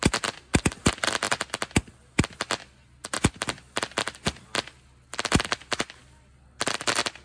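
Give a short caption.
A consumer aerial firework cake fires a rapid, unbroken run of shots and crackling bursts, like machine-gun fire.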